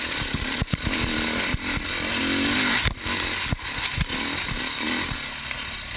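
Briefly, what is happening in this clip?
Enduro motorcycle engine running under load as it is ridden, its revs rising and falling with the throttle, with frequent knocks and clatter as the bike bounces over rough ground.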